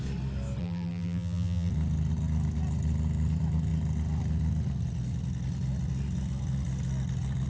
Soundscapes > Other
Wildcards Drag Race AUDIX D6, DPA 4055 Kick-Drum Microphone and Audix TM1 (Measurement Microphone) Portable audio recorder: Sound Devices MixPre-6 II Wildcards Drag Race, which took place on August 17, 2025, in Estonia, on the grounds of the former military airfield in Klitsi. I carried out several tests with different microphones and various setups. This particular clip was made using one specific configuration. Three microphones were used here, and in post-production three different pairs’ runs were combined into a single clip.